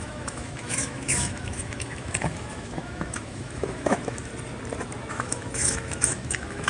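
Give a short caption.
Pomeranian chewing pieces of pear from a plastic bowl: faint, irregular crunching bites, bunched in a few short spells.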